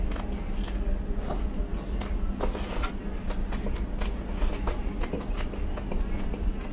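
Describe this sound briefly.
Eating by hand: fingers pinching and mixing mashed rice on a stainless-steel plate and a mouth chewing, a steady run of small irregular clicks and soft squishy sounds.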